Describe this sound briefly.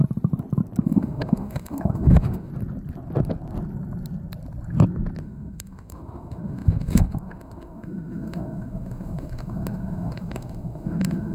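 Underwater sound picked up by a submerged phone microphone in the sea: a muffled, low water rumble with scattered sharp knocks and clicks.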